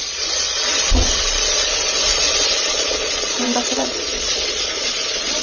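Mutton pieces dropped into hot oil in a pot start sizzling loudly and suddenly, and the sizzle goes on steadily. A knock about a second in.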